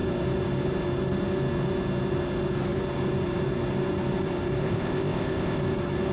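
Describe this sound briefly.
Motors of a Woodmizer MP360 four-sided planer starting one after another.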